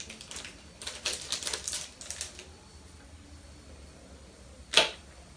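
Small plastic accessories and packaging being handled and set down: a run of light clicks and rustles for about three seconds, then one sharper click near the end.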